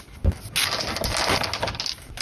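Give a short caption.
Cordless Makita drill/driver running screws through a snorkel mounting bracket into the van's sheet-metal body, in short bursts with clicks and scraping.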